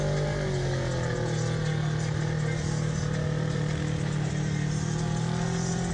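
Polaris side-by-side's engine running under throttle as it drives through muddy water and out onto dirt.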